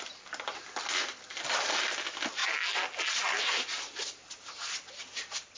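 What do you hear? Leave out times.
A pair of black work gloves being pulled on and worked down over the hands, in a run of irregular rubbing and crinkling.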